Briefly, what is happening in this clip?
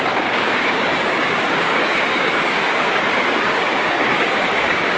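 Shallow stream rushing over and around rocks in a steady, even wash of running water.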